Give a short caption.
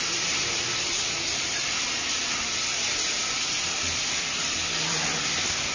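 Water spraying from a handheld shower head, a steady hiss of running water.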